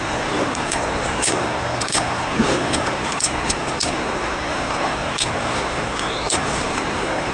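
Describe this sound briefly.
Knife splitting hazel and willow sticks lengthwise into thatching spars.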